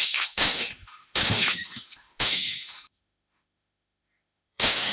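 Rifle shots fired in quick succession: four shots within about two and a half seconds, then after a pause one more shot near the end.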